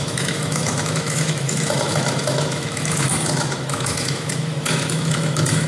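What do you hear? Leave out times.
Typing on a computer keyboard: rapid, irregular key clicks over a steady low hum.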